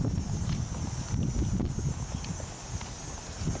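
Wind buffeting the camera's microphone, a loud, uneven low rumble that comes and goes in gusts, with a few light footsteps on a paved path.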